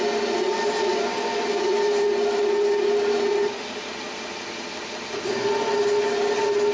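Belt grinder running with a steel sword blade pressed against the abrasive belt: a steady grinding hiss over a humming tone. Roughly halfway through it eases off for about two seconds as the contact lightens, then comes back to full strength.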